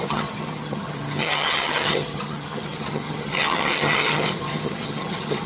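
English Bull Terrier breathing hard through its nose while pulling on a tug toy, with two loud hissy huffs about one and a half and three and a half seconds in.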